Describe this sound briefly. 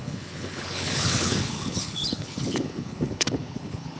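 A road vehicle passing on the bridge.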